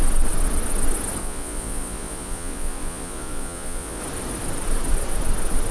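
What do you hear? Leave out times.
Crickets singing: a continuous high-pitched trilling.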